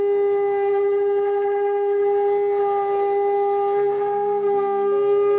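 Conch shell blown in one long, steady note held throughout. A fainter, lower tone joins about three and a half seconds in.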